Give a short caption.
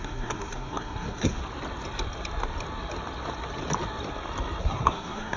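Small-scale RC truck running over dirt and rock: steady running noise with many small clicks and knocks of tyres and plastic on stones.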